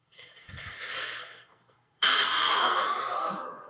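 A man breathing heavily close to the microphone: two long breaths, the second louder, a tired sigh.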